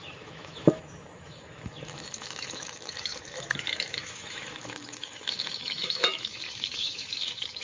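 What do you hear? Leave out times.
Batter-coated ridge gourd pieces deep-frying in hot oil in an aluminium karahi.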